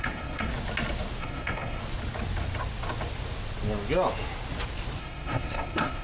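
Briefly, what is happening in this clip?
Ratchet of a hand-levered come-along hoist clicking as its handle is pumped to drag logs.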